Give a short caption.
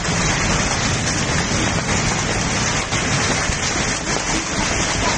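Heavy rain mixed with hail pelting a wet street, a dense steady downpour.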